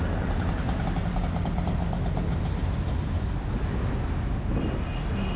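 Auto-rickshaw ride in city traffic: the three-wheeler's small engine running with road and traffic noise, heard from the passenger seat. The sound cuts out for a moment twice, just after the start and near the end.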